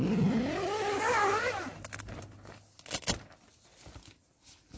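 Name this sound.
tent zip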